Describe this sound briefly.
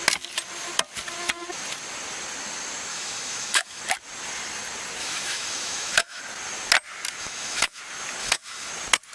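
Repeated sharp knocks.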